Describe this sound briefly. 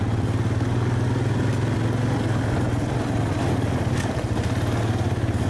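Four-wheeler ATV engine running steadily with a constant low drone, heard from the seat of the moving ATV.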